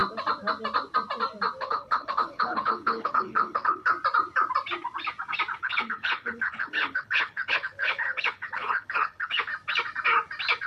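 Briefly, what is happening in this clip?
Chukar partridge calling.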